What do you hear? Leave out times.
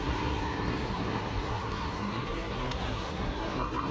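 Sodi GT5R rental kart's 270 cc, 9 hp single-cylinder four-stroke engine running hard at racing speed, heard onboard over a dense rushing noise. Its pitch climbs slowly along the straights and drops back a couple of times as the kart slows for corners.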